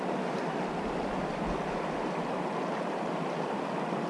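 Steady rush of a small creek's flowing water.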